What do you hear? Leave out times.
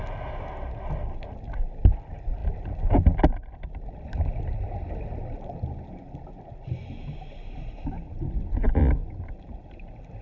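Scuba diving sounds heard underwater through a camera housing.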